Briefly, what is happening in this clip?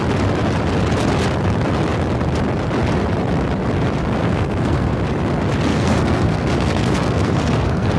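Strong wind buffeting the phone's microphone with a loud, steady low rumble, over the wash of breaking surf.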